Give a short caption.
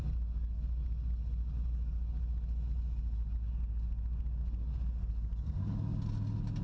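Engine and road noise of a classic Chevrolet Camaro heard from inside its cabin.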